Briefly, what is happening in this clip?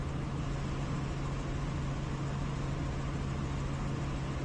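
Helicopter in flight heard from inside the cabin: a steady, loud drone of engine and rotor with a strong, unchanging low hum.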